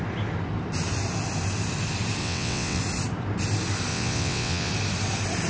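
Aerosol spray can of gloss clear coat hissing in two long passes, starting about half a second in, with a brief break in the middle where the nozzle is let go at the end of a pass.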